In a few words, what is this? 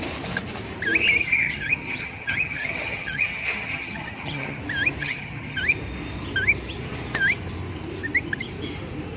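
francolin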